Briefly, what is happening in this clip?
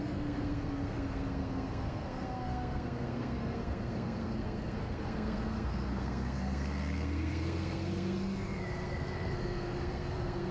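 Ursus 1224 Turbo tractor's six-cylinder turbo-diesel engine running under way, heard from the cab.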